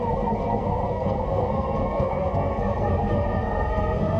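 Electric-converted BMW E46 driving, heard from under the car at the driveshaft: steady road and tyre noise with a faint wavering whine from the electric drivetrain.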